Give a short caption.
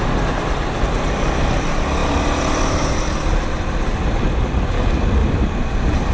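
Wind rush and low buffeting on the action camera's microphone while riding a Honda CBR150R at about 40 km/h, the single-cylinder engine running under it with road traffic around.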